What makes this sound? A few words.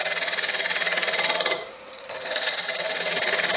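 wood lathe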